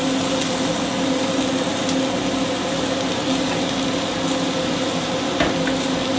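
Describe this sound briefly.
Electric welding arc burning steadily on a steel tube, a continuous hiss and crackle over a low steady hum, with a few faint sharp ticks.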